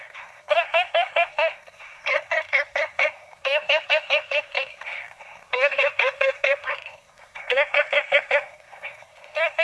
綠屋民宿, Puli Township - Small ecological pool
Frogs chirping, Small ecological pool
Zoom H2n MS+XY
Puli Township, Nantou County, Taiwan, 9 June 2015